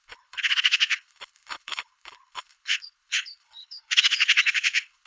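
Eurasian magpie (Pica pica) chattering: two bursts of a rapid, harsh rattle about three seconds apart, with two short single harsh notes between them.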